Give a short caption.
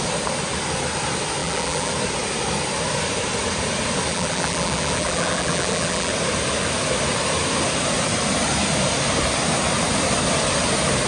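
Small river waterfall pouring into a pool: a steady rush of falling water that grows gradually louder as it is approached.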